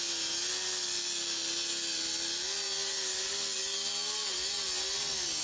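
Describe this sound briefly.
Angle grinders grinding a flux-core weld on steel, one fitted with a 3M Cubitron II 982C fiber disc and one with a Type 27 ceramic grinding wheel: a loud, steady motor whine under load with the hiss of abrasive on metal, its pitch wavering as the pressure changes.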